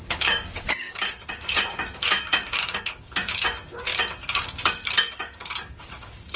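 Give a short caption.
A 3/8-inch drive ratchet clicking in quick back-and-forth strokes as it snugs up the fuel filter bracket bolt.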